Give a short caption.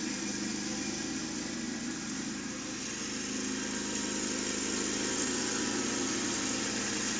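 Cub Cadet riding lawn mower's engine running steadily as it mows grass, a continuous even drone that holds from start to finish.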